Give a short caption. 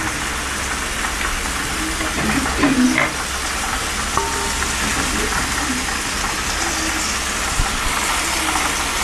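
Marinated lamb and sausages sizzling on a grill, a steady hiss over a low, even hum.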